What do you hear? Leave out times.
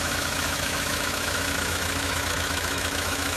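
Restored vintage crawler tractor engine idling steadily at an even speed.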